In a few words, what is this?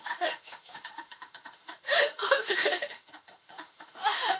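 laughter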